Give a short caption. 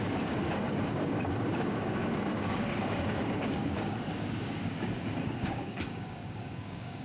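Ohmi Railway electric train 806F running along the track close by.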